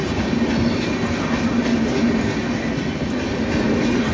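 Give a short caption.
Passenger coaches of an Indian Railways superfast express train rolling past close by: a steady rumble of steel wheels on the rails with repeated clacks over the rail joints.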